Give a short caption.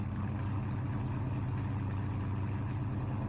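Cold start of an Oldsmobile Cutlass Supreme's swapped LS1 V8. A steady high whine is heard first.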